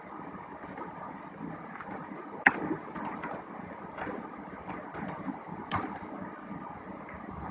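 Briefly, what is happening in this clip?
Sparse, irregular clicks of a computer keyboard and mouse, a dozen or so short taps with gaps between them, over a steady faint background hum.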